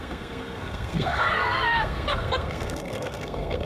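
Longboard wheels rolling over asphalt with a steady low rumble. About a second in, a person lets out a loud rising whoop, followed by two short, sharp chirps.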